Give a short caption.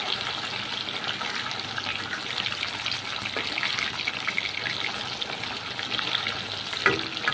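Battered chicken pakoras deep-frying in hot oil in a metal kadai.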